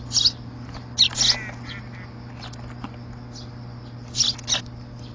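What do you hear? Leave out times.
Eurasian tree sparrows chirping.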